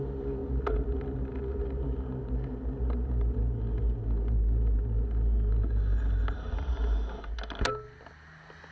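Strong wind buffeting the microphone of a bike-mounted camera while cycling, a loud low rumble. About seven and a half seconds in there is a sharp knock, and the rumble drops away abruptly.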